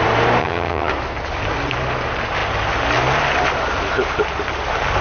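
A vehicle engine revving up and down a few times, over a steady wash of water splashing as a pickup truck's tyres push through a muddy puddle.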